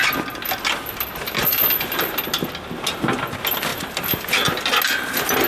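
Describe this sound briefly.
A wheeled Countyline 25-ton log splitter being pulled by hand over snow: its hanging chain and steel frame clink and rattle in irregular knocks, with footsteps in snow.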